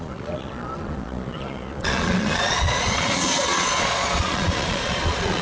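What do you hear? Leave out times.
Outdoor town ambience: a steady low rumble of distant traffic with faint high chirping tones and a few soft knocks.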